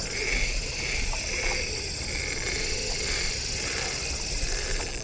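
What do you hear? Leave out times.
Shimano Stradic 5000 spinning reel being cranked against a hooked tuna.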